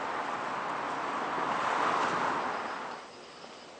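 City street traffic noise that swells as a vehicle passes about two seconds in, then drops away suddenly after about three seconds.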